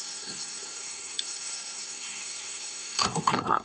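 Steady hiss with a thin, constant high whine, a single sharp click about one and a half seconds in, then a short burst of loud knocking and clattering near the end.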